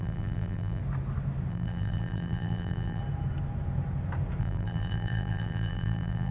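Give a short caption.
Diesel locomotive rumbling steadily while a locomotive horn sounds three blasts.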